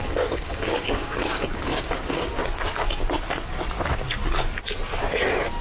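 Close-miked wet chewing and biting of youtiao (fried dough sticks) soaked in soy milk, full of small wet mouth clicks. There is a bite at the start and another about five seconds in.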